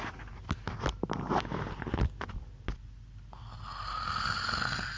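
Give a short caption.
Handling noise.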